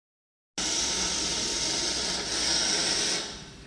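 Small mOway robot's gear motors running as it drives across the table: a steady whirring hiss that starts abruptly a little under a second in and stops about three and a half seconds in, followed by a couple of faint clicks.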